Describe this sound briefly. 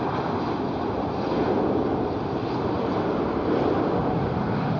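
Jet engines of a Boeing 787-9 at takeoff thrust during its takeoff roll, heard from a distance as a steady rushing noise.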